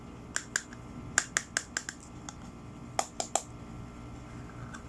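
Fingernails tapping and clicking on a black plastic pressed-powder compact as it is handled: a run of about seven sharp clicks, then three more about a second later.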